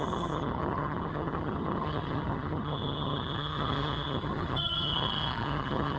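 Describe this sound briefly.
Motorcycle running through town traffic with a heavy wind rumble on the microphone. Vehicle horns honk a few times.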